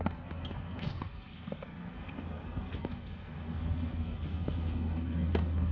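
Outdoor tennis-court ambience: a steady low rumble that swells over the second half, with a few sharp knocks of tennis balls being struck and faint distant voices.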